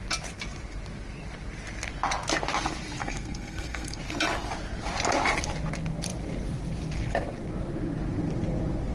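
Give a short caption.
Scattered small clicks and rustling from hands handling a scooter's wiring harness and plastic connector, with a few sharper ticks.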